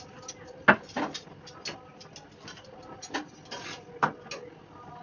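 Scattered light clicks and knocks of kitchen utensils against a flat griddle and pot on a gas stove while a paratha cooks, the sharpest about a second in and again about four seconds in.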